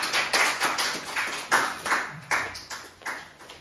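A small group of people clapping, several irregular claps a second, thinning out and dying away near the end.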